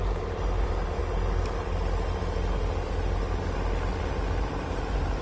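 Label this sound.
diesel locomotive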